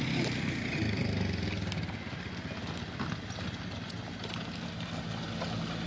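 Toyota Tacoma pickup's engine running as it drives across rough grassy ground, loudest about half a second in, then settling to a steadier, lower engine note as the truck rolls up close.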